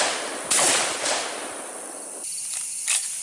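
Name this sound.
shotgun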